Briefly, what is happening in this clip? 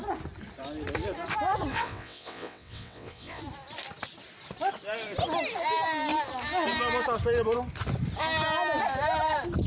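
A goat bleating.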